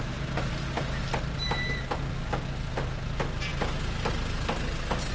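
Pickup truck engine idling, a steady low hum, with a run of light regular clicks over it and a brief high beep about two seconds in.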